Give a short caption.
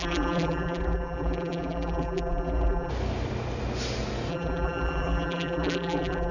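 Vintage electric tram and its trailer cars running slowly past around a curve.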